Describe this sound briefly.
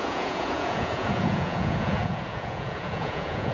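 Sunrise Express 285 series electric sleeper train running past, its wheels rolling and clicking over the rail joints.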